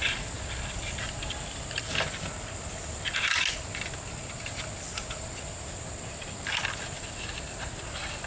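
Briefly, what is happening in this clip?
Forest ambience with a steady high-pitched insect drone, broken by a few sharp knocks.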